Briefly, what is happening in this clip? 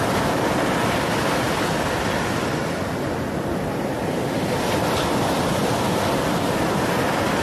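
Ocean surf breaking and washing up a sandy beach, a steady rush of noise.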